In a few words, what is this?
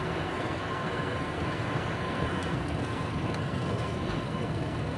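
truck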